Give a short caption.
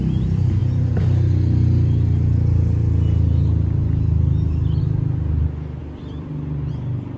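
Adelaide Metro Flexity Classic light-rail tram giving off a low electric hum and drone at the platform.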